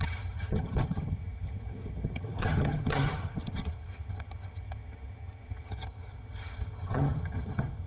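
The plastic door of a children's electric ride-on car is swung and shut by hand, giving a few sharp knocks and clunks. The loudest come about two and a half seconds in, and one more comes near the end.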